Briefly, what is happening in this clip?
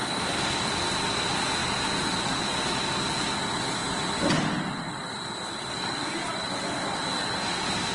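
Corn ring puff snack processing line running: steady machinery noise from the belt dryer and line.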